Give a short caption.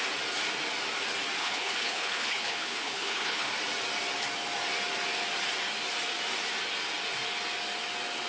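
Shark Powered Lift Away NV681UKT bagless vacuum running steadily in lift-away mode, sucking through the extended dusting brush as it is worked over a desk.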